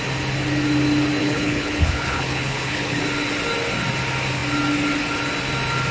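Steady machinery drone in a cookware sanding and polishing factory: a low hum with an even hiss over it, and a brief low thud about two seconds in.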